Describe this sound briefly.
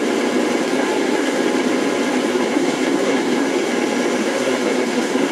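Power tool running steadily: a constant whir with several steady tones, with no starts, stops or changes in speed.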